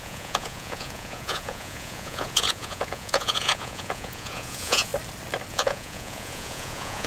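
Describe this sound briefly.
Wood campfire crackling.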